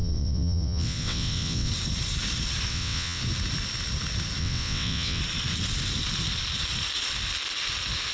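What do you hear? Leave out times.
Beef sizzling on the hot grill plate of an electric multi-cooker.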